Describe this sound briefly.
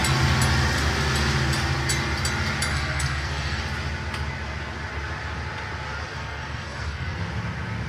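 Long Island Rail Road diesel locomotive and train running away over a grade crossing, the low engine rumble fading steadily as it recedes.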